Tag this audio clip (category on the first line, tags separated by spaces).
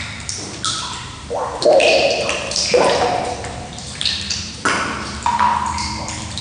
Soundscapes > Indoors
cave cavern drip dripping drops storeroom vault water